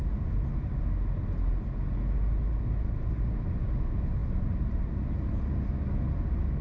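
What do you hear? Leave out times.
A car driving steadily on the road: a continuous low rumble of tyres and engine, with no change in speed.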